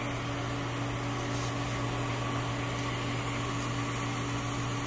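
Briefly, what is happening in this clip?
TIG welding on DOM steel roll-bar tubing: the welder and arc give a steady, even hum with a hiss over it.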